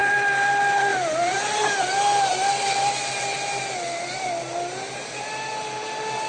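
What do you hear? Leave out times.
Traxxas Spartan RC speedboat's brushless electric motor running at speed across the water as a steady high whine.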